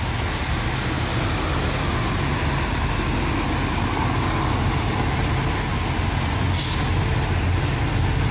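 Diesel-hauled express passenger train approaching the station: a low locomotive rumble that grows gradually louder, with two short hisses about six and a half seconds in and near the end.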